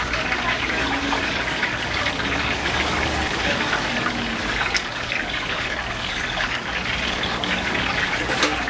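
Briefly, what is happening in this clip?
Hot frying oil sizzling steadily in a large deep-frying wok, a continuous crackling hiss.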